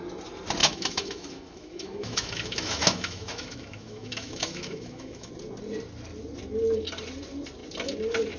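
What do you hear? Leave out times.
Several Madrasi pigeons cooing in their loft, a continuous wavering murmur of coos.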